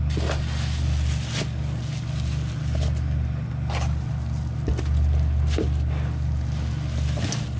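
Hands rummaging through moist worm castings: soft rustling and a few faint clicks, over a steady low hum.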